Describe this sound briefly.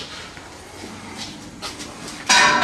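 Hand-cranked wire rolling mill working a fine-silver bar: light clicks and ticks of the gears and rollers as it turns.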